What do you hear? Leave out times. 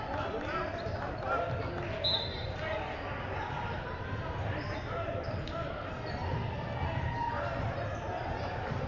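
Basketball bouncing on a hardwood gym floor during play, in a large gym hall, with voices from players and spectators throughout.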